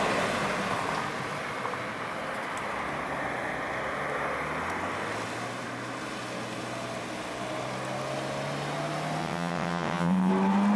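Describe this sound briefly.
Ferrari 458's 4.5-litre V8 accelerating hard.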